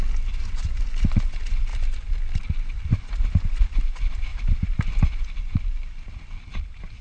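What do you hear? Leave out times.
Full-suspension mountain bike (2017 Yeti SB5) ridden over a rough dirt trail.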